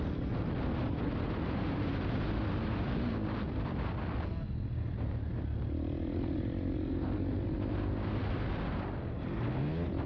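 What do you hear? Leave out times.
Motocross dirt bike engine at full throttle, revving up and down through the gears.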